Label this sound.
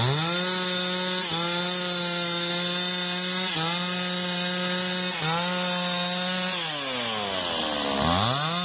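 chainsaw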